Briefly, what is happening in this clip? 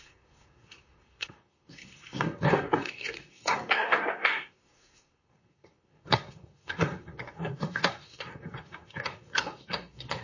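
Rusty metal parts of an antique can-sealing machine being handled during disassembly: a bolt with washers and a lever arm clicking and scraping against the cast-iron frame. Two busy stretches of clinks and scrapes.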